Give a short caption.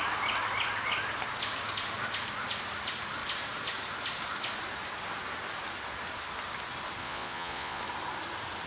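Outdoor insect chorus.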